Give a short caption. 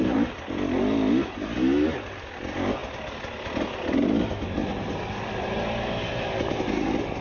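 Dirt bike engine revving up and down with the throttle.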